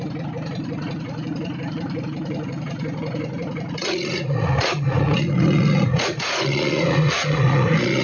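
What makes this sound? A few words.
diesel engine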